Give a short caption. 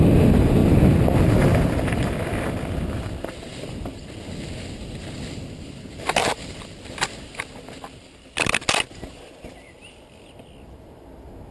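Mountain bike rolling fast over a gravel trail, heard through a helmet-mounted camera.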